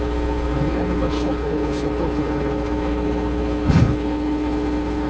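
Steady electrical mains hum with many overtones, under faint murmured voices at prayer; a short loud burst about three and a half seconds in.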